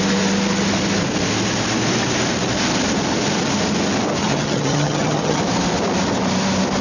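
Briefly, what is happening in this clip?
Motorboat engine running steadily under way, with wind and water noise from the moving boat.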